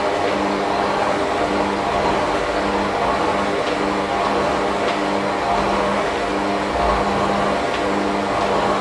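Electric hand mixer running steadily, its beaters churning a thick flour batter in a stainless steel bowl. The motor hum wavers a little as the beaters meet the dough.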